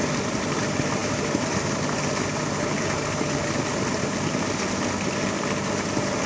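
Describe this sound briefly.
A steady engine-like hum running unchanged under a constant hiss.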